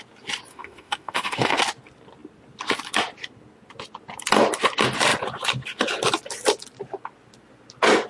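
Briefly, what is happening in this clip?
Football trading cards and their plastic packaging being handled: irregular short clicks and rustles of card stock, with crinkling plastic.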